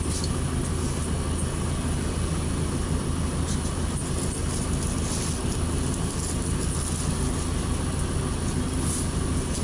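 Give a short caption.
PAZ-32054 bus engine idling steadily, heard inside the passenger cabin while the bus stands still.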